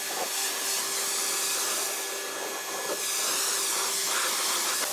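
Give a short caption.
Pressure washer running and spraying water: a steady motor whine under a loud hiss of spray.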